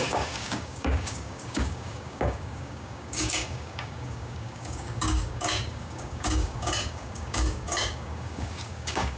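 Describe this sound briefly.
Harbor Breeze Cedar Shoals ceiling fan's pull chain being tugged, its switch and metal chain giving a string of irregular sharp clicks.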